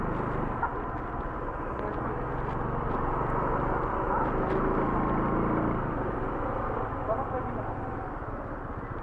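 Motor scooter engines idling at a standstill: a steady low drone that swells slightly about halfway through, with voices talking in the background.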